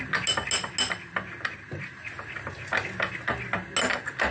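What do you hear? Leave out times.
A metal spoon beating a raw egg in a glass bowl: rapid, irregular clinks of the spoon against the glass.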